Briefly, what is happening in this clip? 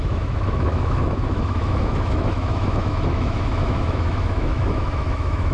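Motor vehicle running steadily: an even low hum with a broad rush of noise over it, holding the same level throughout.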